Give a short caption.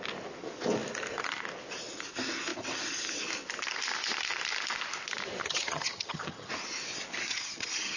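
Aerosol spray paint can hissing in repeated bursts of spraying.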